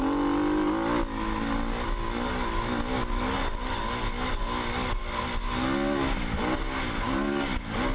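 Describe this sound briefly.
Dirt bike engine running under way, its pitch rising and falling again and again as the throttle is worked, over a steady low rumble.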